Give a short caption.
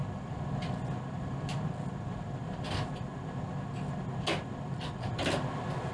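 ÖBB class 4124 electric multiple unit running, heard from inside the driver's cab: a steady low rumble with a faint even hum, and several sharp clicks or knocks.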